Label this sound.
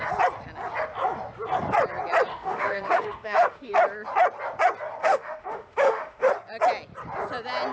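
dog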